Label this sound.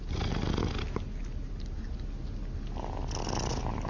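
cat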